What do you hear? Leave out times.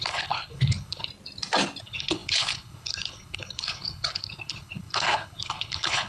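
Wet squelching, slapping and sloshing of hands kneading and pulling apart soaked red dirt in a basin of thick muddy water, in irregular short bursts with one sharp wet click.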